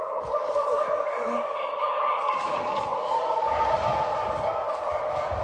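A sustained chorus of many overlapping wailing cries holding steady pitches, with no break for the whole stretch.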